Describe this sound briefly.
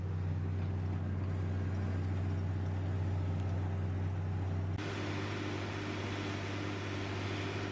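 Fendt Favorit 512 C's six-cylinder diesel engine running steadily under plowing load, heard first from inside the cab.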